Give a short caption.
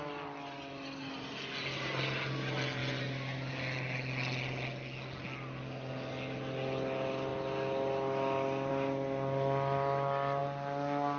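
Piston engine and propeller of a single-engine aerobatic plane droning overhead during a smoke-trailing climb.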